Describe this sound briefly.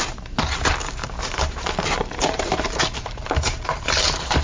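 Cardboard-and-plastic toy blister pack being torn and pried open by hand: crinkling plastic and scattered sharp snaps.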